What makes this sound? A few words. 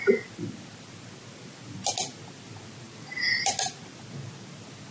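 computer mouse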